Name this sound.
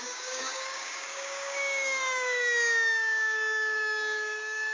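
router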